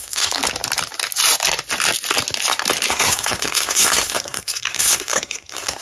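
The shiny wrapper of a hockey trading card pack being torn open and crinkled by hand: a dense, continuous crackling rustle with many small sharp crackles.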